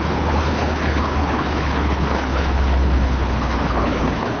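A steady low rumble, then near the end a single sharp crack of a tennis racket striking the ball on a serve.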